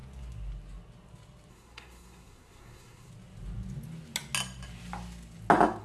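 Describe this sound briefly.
Metal ladle scraping and tapping in a frying pan as a raw egg mixture is spread over a cooking cornmeal base, with a few sharp clinks.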